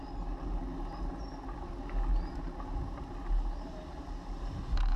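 Bicycle rolling along a park path, heard through its handlebar-mounted camera: a steady rumble and rattle from the ride, with a sharp clatter about five seconds in.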